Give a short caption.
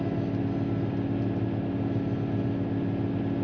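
Caterpillar motor grader's diesel engine running steadily at a constant pitch as the machine travels, heard from inside the cab.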